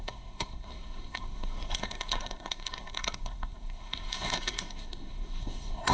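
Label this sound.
parchment paper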